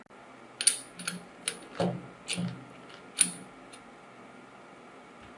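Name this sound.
drill handling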